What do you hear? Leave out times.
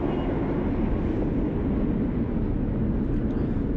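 Steady road traffic on a busy multi-lane city street, heard from the pavement, with a low engine drone.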